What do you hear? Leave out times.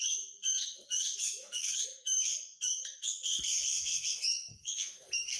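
Sooty-headed bulbul fledglings, about 20 days old, giving loud begging calls to be fed.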